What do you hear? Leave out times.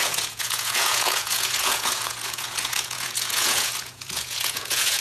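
Thin plastic bags of diamond-painting drills crinkling and rustling as they are handled and pulled out of their packaging, in uneven bursts.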